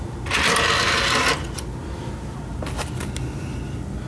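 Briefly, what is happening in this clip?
Handling noise.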